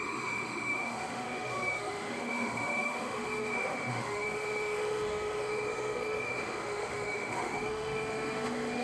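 Upright vacuum cleaner running steadily while being pushed across carpet: a continuous motor drone with a high steady whine over it.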